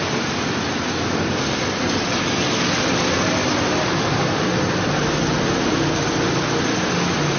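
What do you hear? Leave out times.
Heavy rain falling, a loud steady hiss with no breaks.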